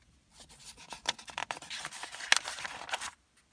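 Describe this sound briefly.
Paper pages of an old desk diary being turned by hand, rustling in irregular bursts with sharp flicks and snaps between them.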